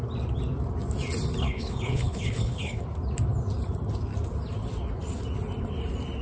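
Guinea pigs crunching dry pellets from metal bowls in many small, quick clicks. A bird gives a run of about five short high chirps about one and a half seconds in, and a faint steady high trill follows in the second half.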